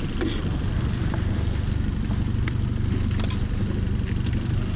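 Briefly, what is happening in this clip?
Mercury outboard motor running steadily at low trolling speed, with a few short clicks and knocks as a walleye is handled in a landing net.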